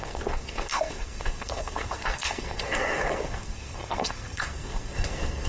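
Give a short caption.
A person chewing soft Indian sweets close to the microphone: irregular mouth clicks and smacks throughout, over a steady low hum.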